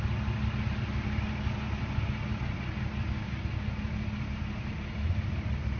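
2006 Kia Optima LX's 2.4-litre four-cylinder engine running steadily at low speed as the car backs up slowly, a steady low hum that rises slightly near the end. The engine and transmission are being test-driven and are judged good.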